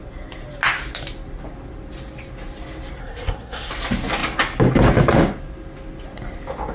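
Bagged and boarded comic books being handled on a table: two sharp taps about a second in, a stretch of plastic-sleeve rustling and soft bumps around the middle, and another tap near the end.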